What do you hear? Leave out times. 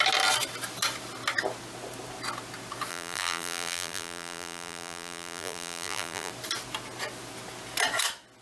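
Metal film insert and box body of a Zeiss Ikon Box Tengor 54/2 box camera being handled: irregular clicks, clacks and light rattles as the insert is moved in and out of the box, with several sharp snaps spread through and a few short quiet stretches.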